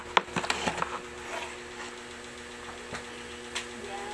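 A blender being moved and set down: several sharp knocks and clicks in the first second, then a steady electrical hum with an odd single click; the blender motor is not running.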